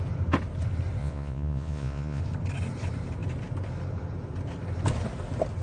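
Car being driven, heard from inside the cabin: a steady low rumble of engine and road noise, with a couple of light clicks, one about half a second in and one about five seconds in.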